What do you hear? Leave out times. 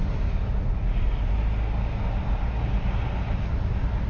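Cabin sound of a 2018 Volvo XC90 D5 on the move: the steady low drone of its four-cylinder twin-turbo diesel engine under tyre and road rumble. The road noise swells and fades several times.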